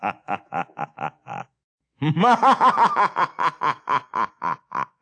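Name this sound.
laughter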